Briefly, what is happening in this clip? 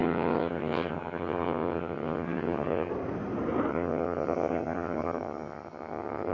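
The twin General Electric F404 turbofan engines of a Swiss F/A-18C Hornet jet fighter in display flight, a continuous loud jet roar.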